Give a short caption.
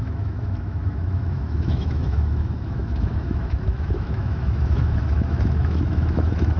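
A moving road vehicle's engine and tyre noise: a steady low rumble with a few faint ticks.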